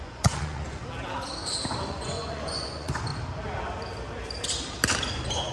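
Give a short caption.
An indoor volleyball rally in a large hall: a few sharp smacks of the ball being hit, mixed with players' shouts and calls.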